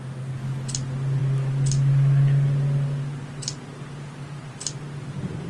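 Computer mouse clicking five times, spaced roughly a second apart, over a low steady hum that swells and fades in the middle.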